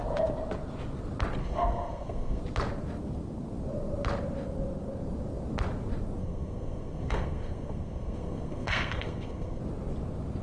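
Six sharp single hits, evenly spaced about a second and a half apart, over a low steady background.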